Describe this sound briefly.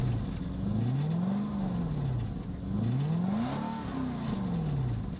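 2004 Lexus SC 430's 4.3-litre V8 idling steadily at the exhaust.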